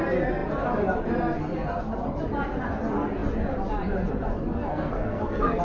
A crowd of pensioners, like me, in the cafe on Southwold pier. My mics are covered in a fake fur windshield mistaken by one indignant lady as a dog in my bag. We all laughed about it. MixPre 3 with 2 x Bayer Lavaliers.